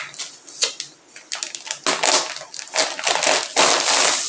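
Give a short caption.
Clear plastic packaging bag crinkling under the hands as a round sticker is pressed onto it and the bagged crochet rugs are smoothed flat.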